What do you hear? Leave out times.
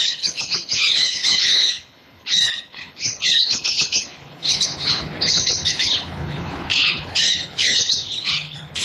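A flock of caged small parrots, budgerigars and peach-faced lovebirds, chattering and chirping continuously in high, busy calls, with a few brief breaks.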